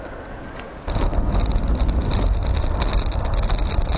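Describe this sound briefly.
Moonster Evo 3 electric motorbike under way, a faint rising motor whine as it pulls away.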